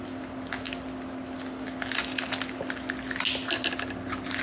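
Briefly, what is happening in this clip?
Kitchen scissors snipping through the shell of a cooked spiny lobster tail, and the shell cracking as it is pried apart by hand: a run of irregular sharp cracks and snips. A steady low hum runs underneath.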